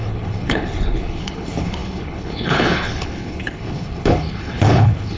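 Small clicks and knocks of a white ceramic power resistor and its wire leads being handled against an amplifier circuit board, with a brief breath noise about halfway through. The sharpest knock comes near the end.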